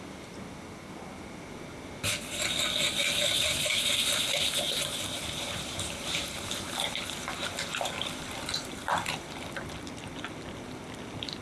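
Silicone-coated whisk stirring eggs and granulated sugar in a glass bowl: a scratchy swishing with many light ticks, starting about two seconds in and thinning out after about six seconds. A single sharp click near the end.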